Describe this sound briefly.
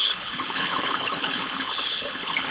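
A diver breathing underwater through a demand regulator.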